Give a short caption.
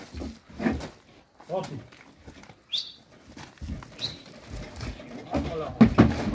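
A cow being pushed up into the back of a small truck.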